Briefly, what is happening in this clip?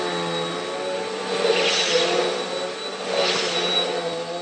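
Dirt Devil Dynamite cyclonic upright vacuum running on carpet.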